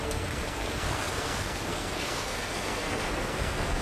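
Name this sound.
waves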